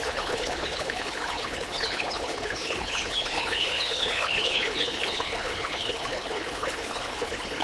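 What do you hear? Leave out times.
Steady trickle of running water, with short high chirps now and then.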